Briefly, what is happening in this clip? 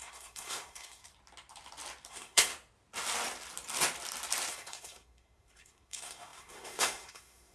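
Irregular rustling and crinkling of paper and packaging as small parts from an assembly kit are handled and searched through.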